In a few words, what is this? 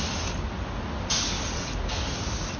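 air gun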